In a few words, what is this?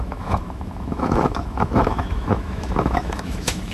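lock tools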